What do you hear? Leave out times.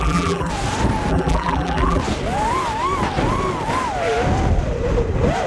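FPV racing quadcopter's electric motors and propellers whining, the pitch swooping up and down again and again as the throttle changes through the turns, over a low rumble.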